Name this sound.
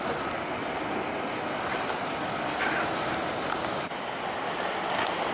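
road flare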